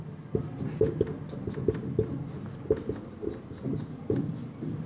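Marker pen writing on a whiteboard: a string of short, irregular strokes and taps as words are written out.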